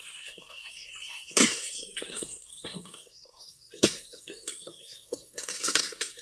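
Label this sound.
harvesting chisel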